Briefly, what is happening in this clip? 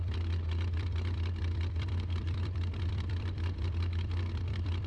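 350 small-block Chevy V8 with a Comp Cams Thumpr cam, running steadily at a raised speed of about 1,300 to 1,600 rpm.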